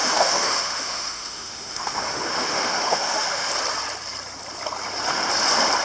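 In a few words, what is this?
waves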